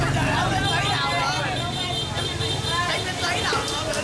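Busy crowd chatter, many voices talking over one another, over a steady low rumble of motor traffic.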